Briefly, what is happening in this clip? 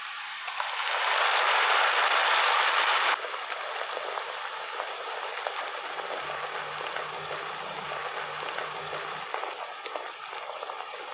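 Onions and tomato masala sizzling in hot oil in a non-stick kadai.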